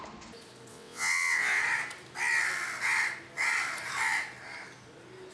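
House crows cawing: one call right at the start, then a run of about six harsh caws in close pairs. These are mobbing calls aimed at a barn owl.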